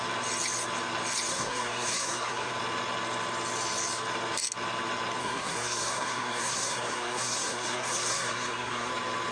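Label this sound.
lathe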